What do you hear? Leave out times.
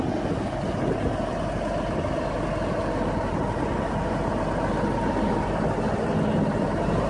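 Komatsu D375A crawler bulldozer's diesel engine running steadily under load while its blade pushes soil, with the rough rumble of the tracks and earth.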